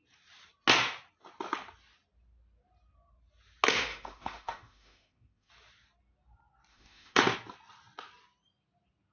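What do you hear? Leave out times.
Plastic audio cassette cases clacking as they are picked up and put down one after another.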